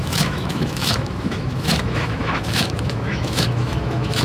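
Cleaver chopping through soup basil stalks on a round wooden chopping block: six steady chops, about one every three-quarters of a second.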